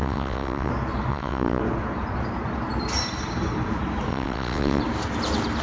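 Outdoor ambience: a steady low rumble with a few faint bird chirps about two and a half seconds in and again near the end.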